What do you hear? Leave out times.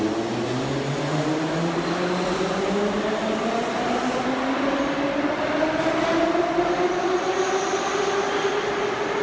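An 81-717.5/714.5 'Nomernoy' metro train pulls out of the station. Its traction motors give a whine of several tones that rise steadily in pitch as it accelerates.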